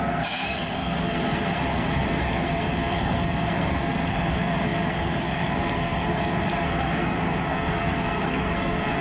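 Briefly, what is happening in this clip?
Putzmeister M 42-4 truck-mounted concrete pump running steadily, its engine and hydraulics droning with a whine while the boom is moved.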